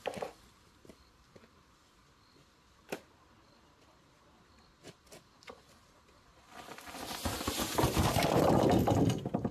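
A long cut bamboo pole being dragged down a grassy, brushy bank: a few scattered knocks and clicks, then a loud rustling and crackling that builds over a few seconds as the pole slides through the grass and brush, and stops shortly before the end.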